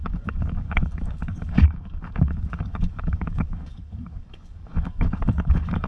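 A dog's paws and claws clattering on wooden deck boards and steps in a quick, irregular patter of knocks. The sound comes through a camera harnessed to the dog's back, which bumps and rubs with each stride. The patter is busiest at the start and again from about five seconds in.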